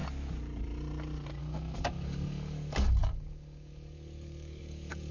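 A car door opens with a latch click about one and a half seconds in and slams shut about a second later, the loudest sound, heard from inside the cabin. A steady low engine hum from the idling car runs underneath.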